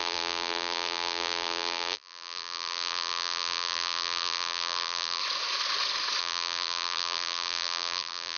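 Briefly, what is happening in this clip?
Small mountain waterfall pouring onto rocks: a steady rush of falling water.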